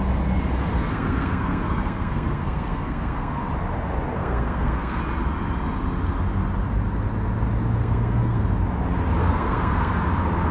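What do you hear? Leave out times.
Street traffic.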